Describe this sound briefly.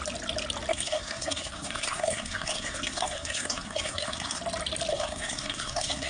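Aquarium water bubbling and trickling steadily, a dense patter of small splashes.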